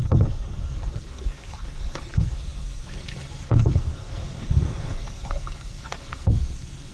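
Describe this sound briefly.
Double-bladed paddle strokes on a plastic sit-on-top kayak: the blades dip and splash.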